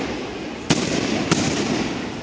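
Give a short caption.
Aerial firework shells bursting overhead.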